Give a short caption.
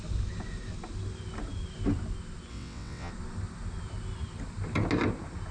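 Small handling sounds of a plastic fuel hose and pump.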